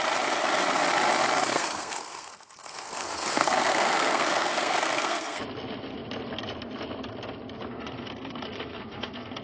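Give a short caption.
Dozens of glass marbles and plastic balls rolling down plastic gutter chutes and circling round a large plastic funnel bowl: a continuous dense rolling rattle with clicking as they knock together.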